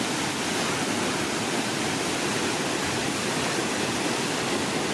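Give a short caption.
Waterfall crashing through a narrow rock gorge.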